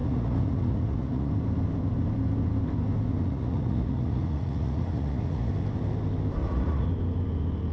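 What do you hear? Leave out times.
Motorcycle engine running steadily at cruising speed, with wind noise.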